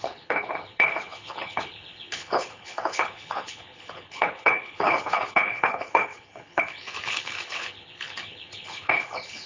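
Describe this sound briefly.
Stone mortar and pestle (cobek and ulekan) pounding and grinding, with irregular knocks and scrapes of stone on stone as tempe and crackers are crushed into a fishing-bait mix.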